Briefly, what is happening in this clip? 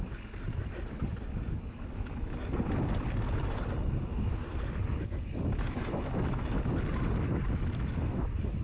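Mountain bike rolling fast down a dirt and gravel trail: steady wind noise on the microphone over the rumble of tyres on the dirt, with frequent knocks and rattles from the bike over rough ground.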